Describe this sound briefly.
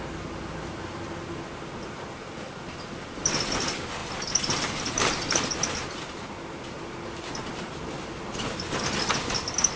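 Inside a NABI transit bus under way: the Cummins ISL9 diesel engine's steady drone mixed with road noise.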